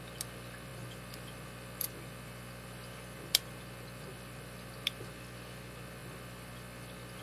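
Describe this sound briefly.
Scattered sharp metallic clicks, about a dozen at irregular intervals, from a pick and tension wrench working the pin tumblers of a brass Master Lock 4160 padlock with security spool pins. They sound over a steady low hum.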